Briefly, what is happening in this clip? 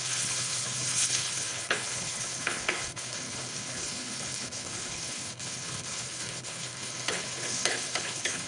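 Sliced onions and curry leaves sizzling in hot oil in an earthen clay pot while they are sautéed, with a steady hiss. A metal spoon stirring them scrapes and clicks against the clay.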